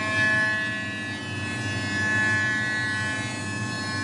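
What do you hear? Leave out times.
Small electric power tool working wood, its motor running with a steady whine.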